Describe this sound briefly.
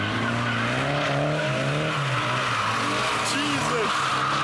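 BMW E36 coupe's straight-six engine revving up and down over and over as the car drifts in circles, with the rear tyres squealing and scrubbing throughout.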